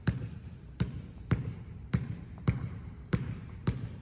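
Basketball dribbled on a hardwood gym floor: seven bounces at an even pace, a little under two a second, each echoing in the hall.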